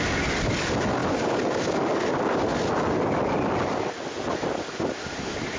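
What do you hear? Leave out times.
Hurricane-force wind gusting hard against the microphone, with heavy rain.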